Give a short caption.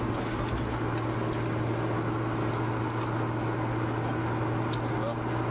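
Steady low drone of a car's engine and road noise inside the cabin.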